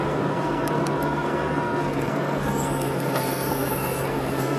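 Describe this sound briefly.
Huddig 1160 backhoe loader's diesel engine running steadily under load while its hydraulics work the digging arm.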